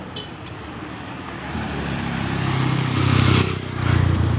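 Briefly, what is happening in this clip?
A car driving past on an asphalt road.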